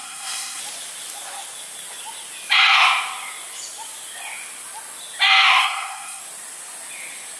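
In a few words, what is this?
animal call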